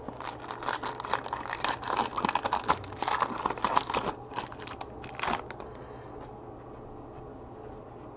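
Trading cards being handled by gloved hands: dense crinkly scraping and rustling for about four seconds, a short burst of it a little later, then only light handling noise over a steady low hum.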